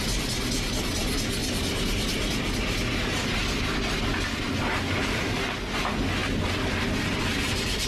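Hand scrubbing of a painted wall: a steady rough hiss made of quick repeated strokes, with a few harder strokes about four and a half and five and a half seconds in.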